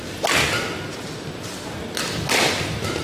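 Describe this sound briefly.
Badminton racket strings striking a shuttlecock in a rally: four sharp, crisp hits.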